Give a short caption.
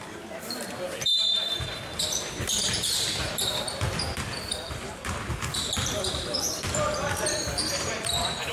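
Live basketball game sounds in a gym: a basketball bouncing on the hardwood court, sneakers squeaking with short high squeaks, and players' and spectators' voices, all echoing in the large hall.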